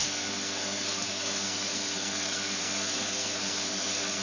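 Batter-coated chicken strips deep-frying in hot oil in a wok, a steady sizzle and bubbling, as the strips are turned with plastic tongs.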